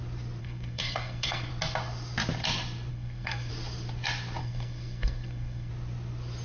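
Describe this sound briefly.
Buttons on a LiitoKala 18650 battery charger being pressed to set the cells charging: a string of short sharp clicks at an irregular pace, about fifteen in all, over a faint steady low hum.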